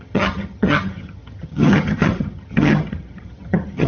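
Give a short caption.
Chef's knife slicing through a head of red cabbage on a plastic cutting board.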